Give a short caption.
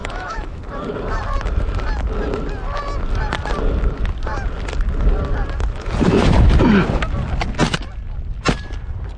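Canada geese honking over a decoy spread.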